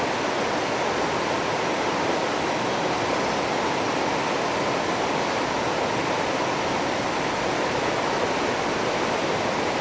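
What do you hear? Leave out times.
River water rushing steadily over a shallow rocky rapid, a constant, even sound of moving water.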